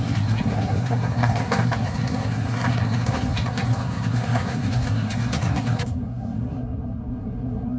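Steady electric hum of a kitchen appliance's motor running, with a fan-like rush and light ticks. The rush drops away about six seconds in, leaving the hum.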